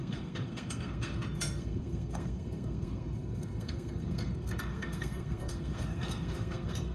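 Light metallic clicks and clinks of washers and lock nuts being fitted by hand onto bolts under a galvanized steel base plate, with one sharper knock about one and a half seconds in. Under them runs a steady low rumble.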